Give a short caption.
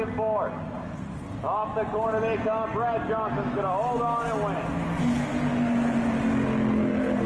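Street cars racing around an oval track, their engines rising and falling in pitch as they accelerate and lift. A voice talks over it at times.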